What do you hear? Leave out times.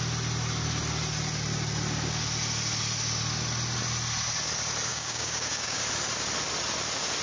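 Diesel engine of a Husqvarna FS 4800 D walk-behind concrete saw running steadily.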